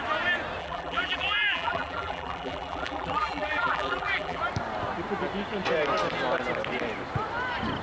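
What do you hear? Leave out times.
Scattered shouts and calls from players and spectators across an open soccer field.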